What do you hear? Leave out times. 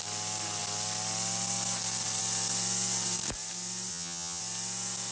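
Brushcutter engine running at high speed while an Arnetoli F-ONE nylon-line trimmer head cuts grass, its pitch wavering up and down as the line meets the growth, over a steady high hiss.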